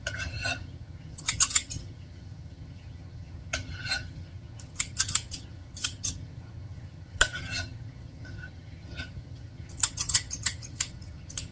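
Spring-loaded cookie scoop's metal release lever clicking faintly in short clusters every second or two as small balls of cream cheese filling are scooped and released.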